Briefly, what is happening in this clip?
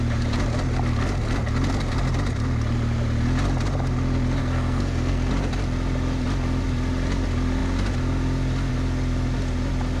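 BMW R1200GS Adventure's boxer-twin engine running at low, steady revs on a rough gravel track.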